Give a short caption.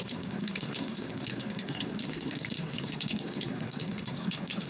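A steady stream of water pouring from the transom drain of a Mako Pro Skiff's hull and splattering on concrete, with continuous irregular spattering: the water is draining out of the hull, the sign of the water getting into it.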